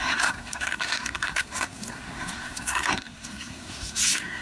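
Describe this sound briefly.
Small scissors snipping off little scraps of tissue paper, in a few irregular short snips, with the tissue paper rustling and crinkling as it is handled.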